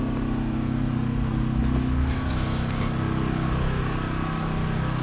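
A heavy machine's engine running steadily at a low, even pitch.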